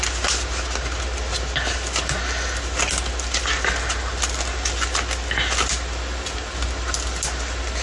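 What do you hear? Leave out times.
Plastic binder pockets and polymer banknotes being handled.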